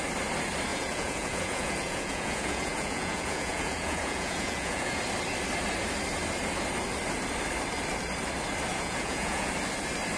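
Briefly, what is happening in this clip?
Freight train wagons rolling past close by: a loud, steady rumble of wheels and bogies running on the rails.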